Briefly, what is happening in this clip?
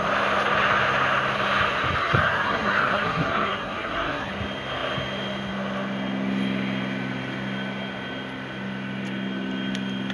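Canadian National 89, a 2-6-0 steam locomotive, working its train slowly forward.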